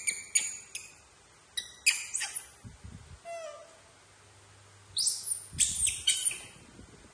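Young macaques giving short, high-pitched squeaks and chirps in several quick clusters, one rising sharply in pitch about halfway through. Two low thumps of movement come between them.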